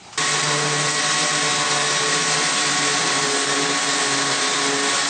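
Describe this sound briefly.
Random orbital sander with a dust hose attached, running steadily on a pine board: a steady whine over a loud hiss.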